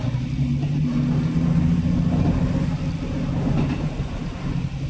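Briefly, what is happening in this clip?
Diesel railcar running on rails, wheels knocking over rail joints.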